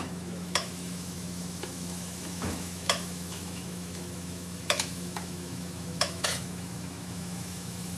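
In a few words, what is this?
frying pan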